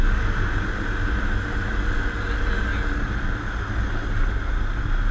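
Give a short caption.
Small ATV engine running as it is ridden along a gravel track, under heavy wind buffeting on the handlebar-mounted camera's microphone.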